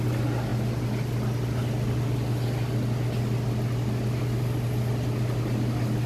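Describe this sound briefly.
Large electric floor fan running with a steady low hum.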